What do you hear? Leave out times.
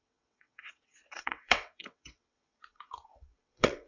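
A plastic spoon scooping soft canned kitten mousse from a tin and working it into a ceramic bowl of milk formula: irregular wet squelching and scraping.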